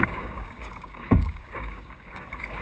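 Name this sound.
water splashing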